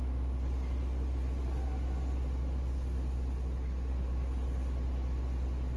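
Mercedes-Benz OH1830LE bus's OM926 inline-six turbo-diesel engine running steadily, heard from the rear seats inside the cabin as a loud, deep, even drone.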